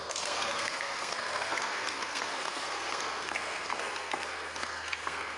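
Audience applauding: a dense, even clapping that eases off slightly and stops near the end.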